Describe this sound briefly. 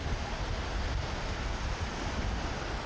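Ocean surf washing onto the beach, heard as a steady rush, with wind buffeting the microphone in low rumbling gusts.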